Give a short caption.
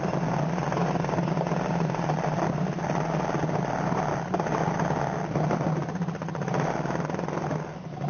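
ATV engine running steadily while it tows a tandem-axle trailer over rough ground, with many short knocks and rattles from the steel trailer frame bouncing over bumps and branches.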